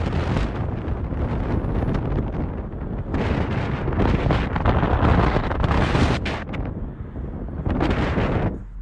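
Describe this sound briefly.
Wind buffeting the phone's microphone in an open-top car on the move, over road and engine noise.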